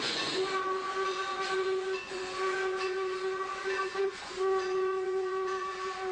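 Steam locomotive whistle on Norfolk & Western 4-8-0 No. 475 blowing loud, steady chord-like blasts. The blasts are broken briefly twice. Steam hisses at the start before the whistle comes in.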